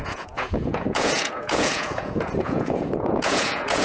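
Four close, loud gunshots in two pairs, the first pair a little over a second in and the second about three and a half seconds in, with fainter shots and range echo between them.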